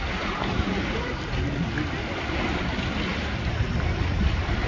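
Wind buffeting the phone's microphone: a steady rushing noise with an uneven low rumble.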